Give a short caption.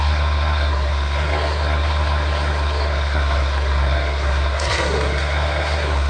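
Crawler excavator's diesel engine running steadily under load while it clears brush and trees, with a few short sharp knocks and cracks from the work.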